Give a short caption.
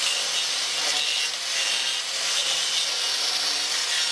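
Angle grinder running under load, its disc cutting into a rusted steel pickup-truck frame rail: a continuous harsh grinding hiss, with the motor's pitch wavering as the disc is pressed into the cut.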